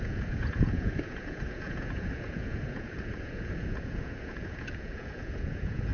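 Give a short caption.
Mountain bike rolling down a dirt trail, recorded from a camera on the bike or rider: wind buffeting the microphone with a low rumble, and rattles and knocks from the bike over bumps.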